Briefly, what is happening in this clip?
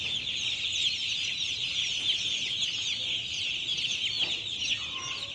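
Hundreds of young chicks peeping all at once: a dense, continuous chorus of short, high, falling peeps.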